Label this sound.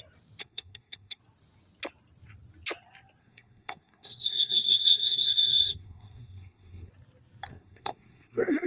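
whistle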